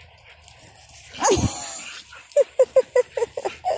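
Dogs barking while playing: one loud bark that falls in pitch about one and a half seconds in, then a quick run of short barks in the last second and a half.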